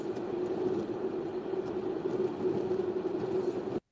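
Steady background noise with a low hum from an open phone microphone on a voice chat, cutting off suddenly at the end.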